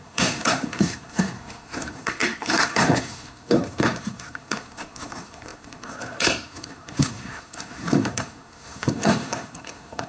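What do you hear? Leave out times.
Hard plastic pieces of a car-stereo dash installation kit being handled and clipped together: irregular sharp clicks and knocks.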